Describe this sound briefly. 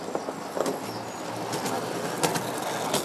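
Hornby O gauge Type 50 clockwork locomotive running round the track.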